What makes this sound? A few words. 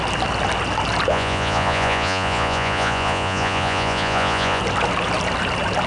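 background noise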